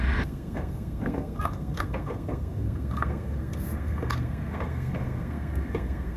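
A low steady rumble cuts off under half a second in, leaving faint, scattered light clicks and taps, a couple a second at uneven intervals.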